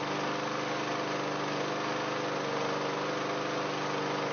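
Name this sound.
lawnmower engine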